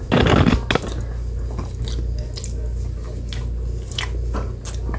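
A man eating a spoonful of homemade hemp ice cream: a brief louder mouth sound under a second in, then faint small chewing and mouth clicks.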